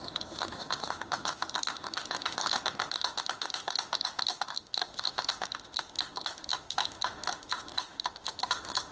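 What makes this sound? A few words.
seed rattle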